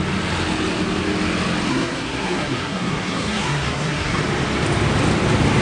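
Motor vehicle engine running steadily amid road traffic noise, growing a little louder near the end.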